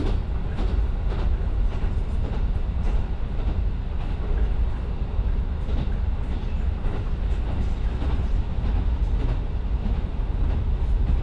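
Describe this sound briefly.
Cabin sound of a JR Kyushu KiHa 125 diesel railcar running along the line: a steady low rumble from its Niigata DMF13HZ diesel engine and running gear, with frequent clicks as the wheels pass over rail joints.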